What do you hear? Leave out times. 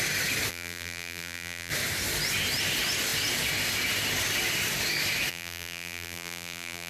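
Outdoor ambience: a steady high hiss over a low rumble.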